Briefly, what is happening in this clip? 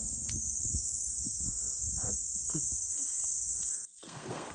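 A steady high cicada buzz over sloshing water and light clinks, as dishes are washed by hand.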